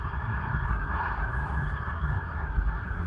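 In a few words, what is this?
siren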